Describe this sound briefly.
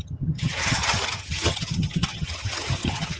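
Plastic packaging crinkling and rustling as clear plastic saree packets are pulled out of a polythene courier mailer and handled.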